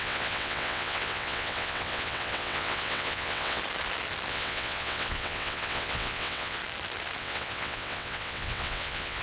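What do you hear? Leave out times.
Steady rain hissing on standing pond water and a plastic pond liner.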